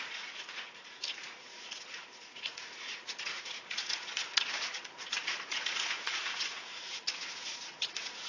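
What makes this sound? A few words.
skis in snow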